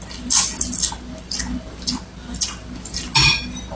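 Noodles in soup being slurped and chewed: a string of short, soft slurps and mouth sounds, the loudest about three and a half seconds in.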